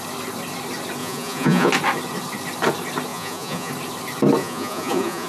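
Small plastic bubble-solution bottles and containers being handled while colours are poured in: a few light clicks and knocks, a short cluster about one and a half seconds in and the sharpest knock about three-quarters of the way through.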